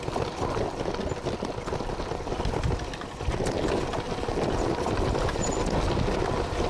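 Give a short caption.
Bicycle riding over a rough gravel track: tyres crunching on loose stones and the bike rattling and knocking over bumps.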